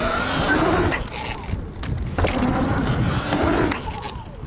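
Sur-Ron Light Bee electric dirt bike riding on skatepark ramps: a steady rumble of knobbly tyres rolling over the ramp surface, with a faint rising electric motor whine near the start.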